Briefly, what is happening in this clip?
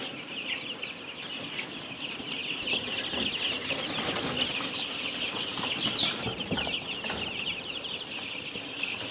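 Dense, continuous peeping of a large flock of caged young laying-hen pullets, many high calls overlapping, over a steady low hum.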